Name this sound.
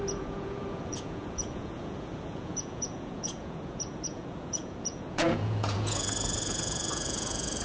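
crossbow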